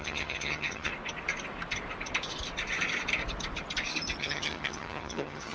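Choppy lake water slapping against a boat hull in a strong wind: a dense, irregular patter of small splashes over a steady rush of noise.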